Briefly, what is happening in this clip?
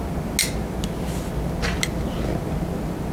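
Small metal shotgun parts clicking and clinking as the bolt of an Eternal Attacker FX-3 is fitted back in place by hand during reassembly.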